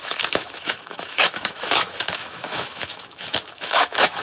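Thin plastic wrapping being crinkled and pulled open by hand: irregular crackling with a few louder rustles and rips.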